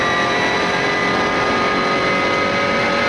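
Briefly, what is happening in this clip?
MINI Challenge race car's engine heard from inside the cockpit, running hard at full throttle with its note climbing steadily in pitch.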